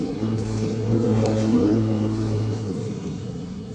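A low, steady engine hum that swells about half a second in and fades away around three seconds in, like a motor vehicle passing by.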